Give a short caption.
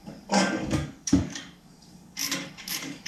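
A few metal knocks as a Drag Specialties 4-inch slip-on muffler is fitted to the motorcycle's exhaust.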